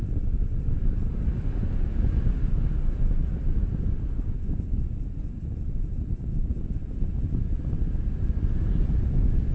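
Wind rushing over a pole-mounted action camera's microphone during a tandem paraglider flight: a steady, loud low rumble.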